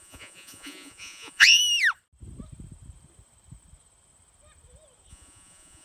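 A young child's loud, high-pitched squeal: a single shriek that rises and falls in pitch over about half a second, a little under two seconds in, as she plays outdoors. Quieter outdoor background follows.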